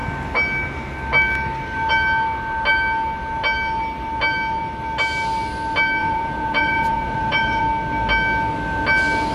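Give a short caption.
Railroad level-crossing warning bell sounding.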